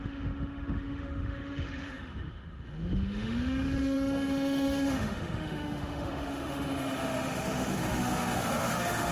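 Snowmobile engine of a homemade dune buggy running hard: it holds a steady pitch, dips about two seconds in, then revs up in a rising sweep and holds before falling off again about halfway through. Toward the end a rushing, gravelly noise of tyres on the loose dirt grows as the buggy nears and slides around.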